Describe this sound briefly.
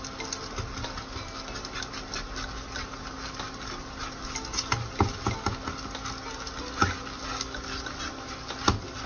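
Plastic spatula scraping and pressing shredded potato batter around a nonstick frying pan, over a light sizzle of frying.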